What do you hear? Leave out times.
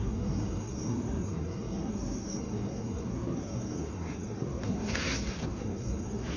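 A steady high-pitched chorus of night insects, over a low rumbling hiss.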